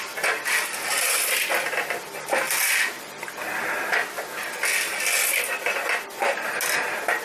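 Freshly roasted coffee beans being emptied out of a home roaster's drum into a colander: several short bursts of beans rattling and sliding, and a few sharp clicks near the end as the drum is handled.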